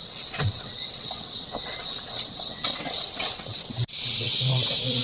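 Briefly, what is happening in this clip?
Steady chorus of insects in the forest, a high, pulsing buzz.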